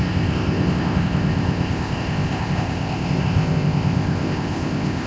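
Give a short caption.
Combine harvester's diesel engine running steadily as the machine drives along the road, a constant low engine hum.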